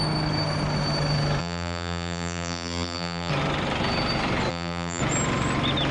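Single-deck diesel bus driving past, its engine a steady low hum over road noise, with a few faint high squeaks near the middle. The sound cuts off abruptly just before the end.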